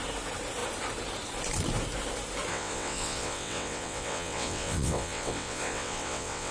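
Hand-tool handling on a chainsaw recoil starter: pliers and the plastic starter pulley knock and click while the old rope is worked out. There is a sharp click about one and a half seconds in and a duller knock about four and a half seconds in, over a faint steady hiss.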